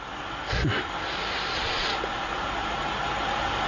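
A brief thump, then a steady rushing noise that swells in about a second in and holds, easing slightly halfway through.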